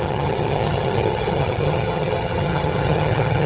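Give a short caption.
Budapest trams running on their rails: a steady rumble of wheels and traction gear.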